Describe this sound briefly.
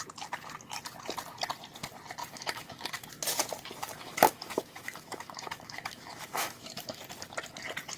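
A bulldog eating a meal of rice, cabbage and chicken from a bowl.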